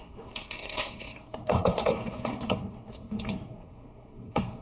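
Aluminium pressure cooker lid being fitted and closed: a series of short metal clicks, knocks and scrapes.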